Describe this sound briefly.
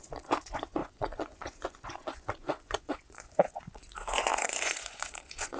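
Close-up eating sounds of sugar-coated fried glutinous-rice cream cheese balls.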